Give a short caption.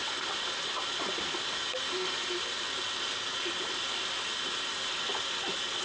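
Baby splashing and patting bubbly bath water in a plastic baby bathtub, over a steady hiss.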